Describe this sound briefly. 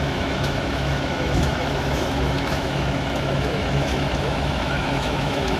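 A vehicle engine idling: a steady low drone, with a faint steady high tone above it.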